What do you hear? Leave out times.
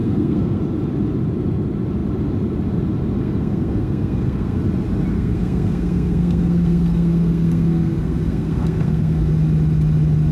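Boeing 737-800 cabin noise during the landing rollout: a steady rumble from the CFM56 engines and the wheels on the runway, easing a little as the jet slows.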